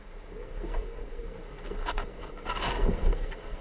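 Skis sliding through deep powder snow, faint, with a run of louder scrapes and knocks between about two and three seconds in.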